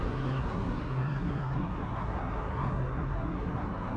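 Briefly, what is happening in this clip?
City street traffic heard from a moving bicycle: a steady wash of road noise.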